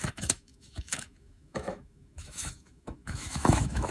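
Paper being handled: a few short rustles, then a longer stretch of rustling near the end as a folded paper instruction sheet is picked up and unfolded.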